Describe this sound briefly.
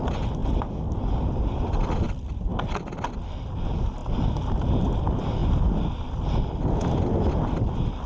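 Mountain bike descending a dirt trail at speed: a steady rumble of tyres on loose dirt mixed with wind on the microphone.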